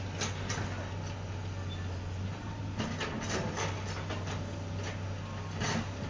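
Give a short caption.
Sany SY215C excavator's diesel engine running steadily with a low hum, under irregular knocks, clanks and scrapes as the bucket smooths mud for leveling.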